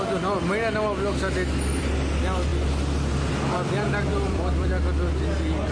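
A man talking over a steady low rumble of road traffic, the rumble dropping out briefly about three and a half seconds in.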